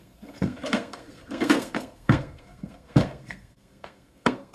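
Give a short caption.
Hard plastic clattering and knocking as a toy claw machine's plastic casing is handled and turned over, with a small screwdriver working the screws of its battery cover.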